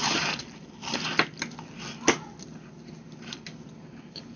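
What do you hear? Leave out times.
Packed cornstarch being bitten and crunched.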